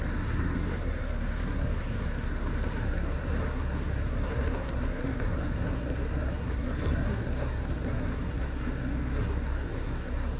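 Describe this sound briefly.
BMW R 1250 GS's boxer-twin engine running steadily at low speed on a gravel track, heard from on the bike as a continuous low rumble.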